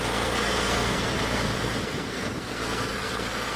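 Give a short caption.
Valtra T162e tractor's diesel engine pulling a Lemken plough under load at low revs, running steadily at about 1000 rpm.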